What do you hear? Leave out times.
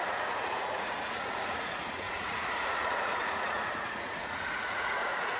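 A long train passing close by on the electrified main line.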